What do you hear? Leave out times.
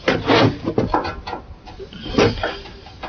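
Scattered metal clinks, rubbing and scraping as the stock muffler of a 2023 Indian Chief Bobber Dark Horse is wiggled up, down and sideways by hand to work it loose at its mounting bracket, where a washer is stuck. A handful of sharper knocks stand out among the smaller clicks.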